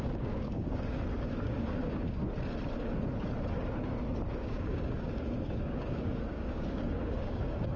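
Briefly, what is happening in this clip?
Mountain bike rolling fast along a dirt trail: a steady rumble of the tyres on dirt, with wind buffeting the microphone.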